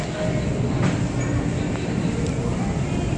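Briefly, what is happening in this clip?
Supermarket interior ambience: a steady low rumble with indistinct voices of shoppers.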